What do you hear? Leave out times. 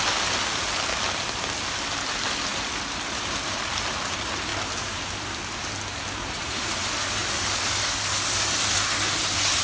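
Water spray from an oscillating garden sprinkler hissing and pattering down on leaves and grass like rain. It swells louder and softer in long, slow waves.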